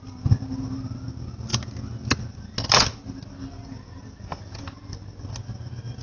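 Sharp clicks of a pair of scissors and handling on a tabletop, with one much louder clatter about three seconds in.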